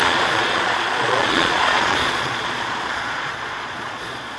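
Wind rushing over the microphone of a dirt bike being ridden fast along a trail, slowly easing off. The motorcycle engine revs faintly beneath it, rising and falling.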